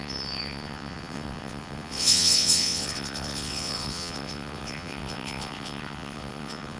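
Ultralight spinning reel being cranked to retrieve a lure: a high whir with rapid clicks that starts about two seconds in and comes and goes, over a low steady rumble.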